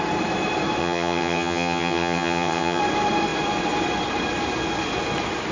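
A steady, high-pitched drone holding one unchanging pitch, over a light outdoor background hiss.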